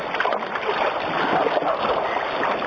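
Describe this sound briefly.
Sea water splashing and sloshing right at a kayak-mounted camera near the waterline as the kayak is paddled, in irregular splashes.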